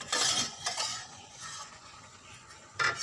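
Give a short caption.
A metal spoon scraping and stirring greens in a metal wok, in irregular bursts of scraping and clatter against the pan, with food sizzling faintly between strokes.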